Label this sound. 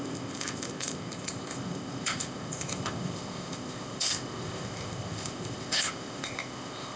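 spices in pan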